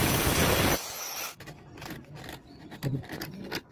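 Handheld electric circular saw cutting across a wooden plank, stopping abruptly about a second in. Then quieter, irregular short strokes of a hand chisel scraping out wood between the saw cuts.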